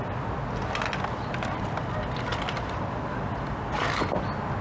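1/10 scale RC rock crawler picking its way over stones, its steel-rimmed wheels knocking and clattering on the rock in a few short bursts, the sharpest a single snap near the end.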